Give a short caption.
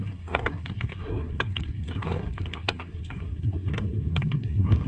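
Water lapping at a small wooden outrigger canoe on a calm sea: irregular small clicks and taps over a steady low rumble.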